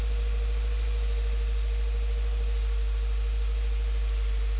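2016 Subaru WRX's 2.0-litre turbocharged flat-four idling steadily, heard from the driver's seat, running on a freshly flashed stage 1 map for a new Mishimoto cold-air intake while the ECU learns the intake.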